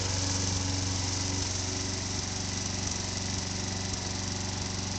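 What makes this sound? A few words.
lawn mower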